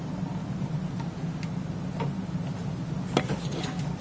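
Scattered light clicks and knocks of a Qualstar RLS-8500 tape library's metal carriage assembly being handled and slid out of its chassis, the sharpest about three and a half seconds in, over a steady low hum.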